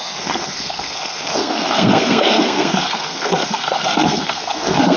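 Shallow river water rippling, then from about two seconds in a child's feet splashing through it, running quickly through shin-deep water.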